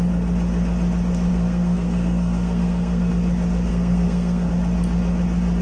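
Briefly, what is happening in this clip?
Steady low hum of a room air conditioner running, with a few faint clicks of a plastic spoon against a plastic sundae cup.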